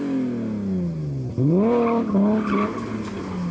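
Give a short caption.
BMW E36 drift car's engine revving high, falling away and climbing again in long sweeps as it slides sideways.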